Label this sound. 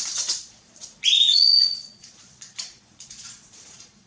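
canary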